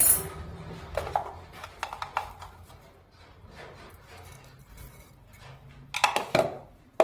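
Sharp clinks and knocks on a glass mixing bowl as eggs and seasoning go into it: one loud clink about half a second in, a few lighter ones after, and a cluster of loud ones near the end, over a low steady hum.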